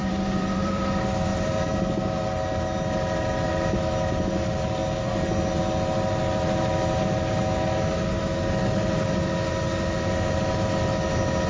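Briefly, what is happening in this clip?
Helicopter cabin noise in flight.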